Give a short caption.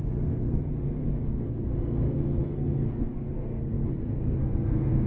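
Aprilia Tuono V4 motorcycle's V4 engine under way through its SC Project SC1-R carbon slip-on exhaust.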